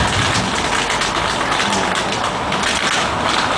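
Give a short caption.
Irregular light clicks and taps.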